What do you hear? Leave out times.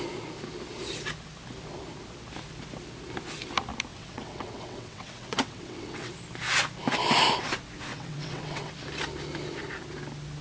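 Handling noise: rustling and light taps of trading cards, paper and a plastic sheet protector being moved about, with a faint low hum underneath.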